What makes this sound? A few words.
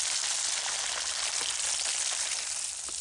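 frying food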